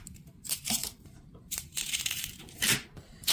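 Packing tape being peeled and ripped off a taped-together mould around a cast resin block, in a string of short tearing bursts. The loudest come about two and a half seconds in and again shortly before the end.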